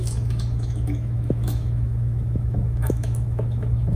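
Water poured from a plastic bottle into plastic cups, a faint trickle and splash with a few light clicks of the bottle, over a steady low hum.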